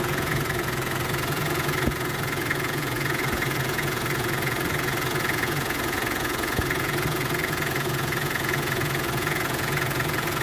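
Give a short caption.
Mitsubishi Kuda diesel engine idling steadily, heard from the open engine bay.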